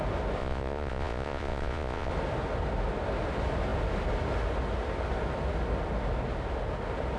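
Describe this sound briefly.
Car driving along a road: a steady low rumble of road and engine noise, with no sudden events.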